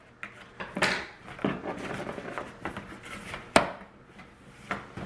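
Packing tape being peeled off a cardboard shipping box and the cardboard flaps pulled open: a series of tearing rips, crackles and knocks, with one sharp snap about four seconds in.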